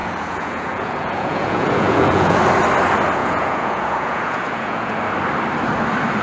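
Steady rushing street noise of a large crowd of bicycles rolling past on asphalt, swelling about one and a half to two and a half seconds in.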